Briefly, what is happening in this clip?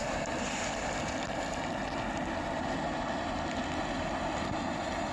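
Steady outdoor wind noise on the microphone.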